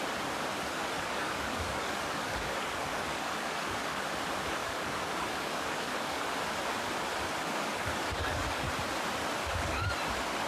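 Mountain stream rushing over rocks, a steady, even water noise, with a few soft low bumps near the end.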